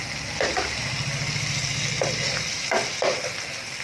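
Fish curry sizzling gently in a non-stick frying pan while a metal spatula stirs it, with several sharp taps and scrapes of the spatula against the pan, the loudest a little after three seconds in.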